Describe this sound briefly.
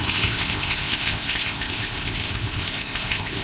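Rainwater trickling and dripping down a copper cup rain chain, splashing from cup to cup, with steady rain falling around it: a continuous patter of small drips.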